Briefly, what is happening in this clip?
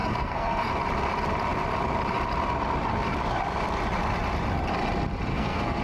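Go-kart engine running hard, heard from on board the kart as it laps the track.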